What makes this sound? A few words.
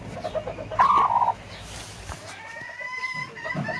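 chicken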